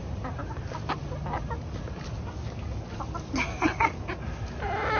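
Backyard hens clucking in short, scattered calls, busiest about three and a half seconds in and again near the end.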